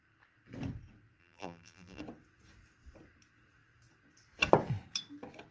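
Long screwdriver clinking and scraping against a bolt and the metal mounting bracket of a ceiling fan motor as the bolt is turned out: a string of short knocks and clinks, the loudest about four and a half seconds in.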